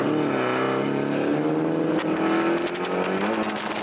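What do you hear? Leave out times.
Nissan 180SX's turbocharged four-cylinder engine revving up and down hard while drifting, heard from inside the cabin.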